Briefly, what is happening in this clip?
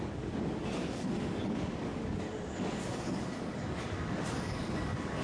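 London Underground Piccadilly line 1973 Stock train running into the platform and slowing: a steady rumble of wheels on rail.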